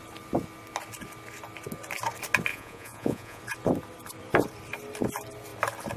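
An empty thick-plastic shampoo bottle handled and turned on a tabletop while lace is pressed onto it: irregular light knocks and taps of the plastic, one or two a second, over a faint steady hum.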